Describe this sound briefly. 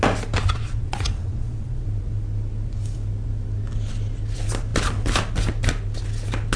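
A deck of tarot cards being shuffled by hand.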